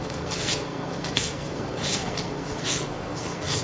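Magic: The Gathering cards sliding one at a time off a hand-held stack: a soft swish of card on card about every three-quarters of a second.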